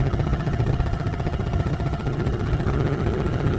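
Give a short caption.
Motorcycle engine running as the bike rides along, a steady drone whose pitch shifts a couple of times.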